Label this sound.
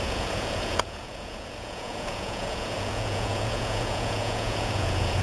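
ambient noise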